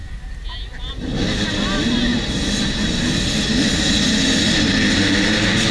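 A pack of mini-class dirt bikes setting off from a race start: many small engines revving together, coming in about a second in and growing steadily louder as they approach.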